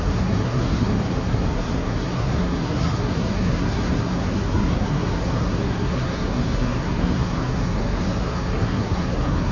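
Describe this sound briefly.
Single-engine piston airplane's engine and propeller running steadily at a constant drone.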